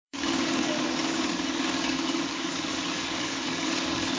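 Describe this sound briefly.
Banknote counting machine running: a steady motor hum under a fast, even riffle of notes passing through it as a stack is counted.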